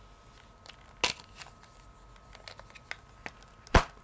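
Handling noise from a Samsung Galaxy S4 spare battery and its plastic charging cradle being moved about on a tabletop: faint small clicks, a light tap about a second in, and a sharp knock near the end as the hand comes down on the cradle and battery.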